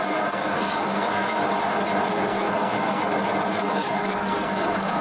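Suction pump of a hydrodermabrasion facial machine running steadily while its water-dermabrasion pen is in use, a steady hum under an even hiss of suction.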